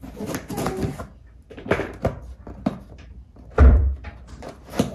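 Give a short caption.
Handling noises of unpacking.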